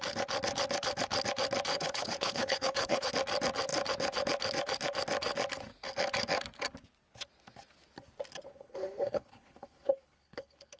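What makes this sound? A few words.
flint tool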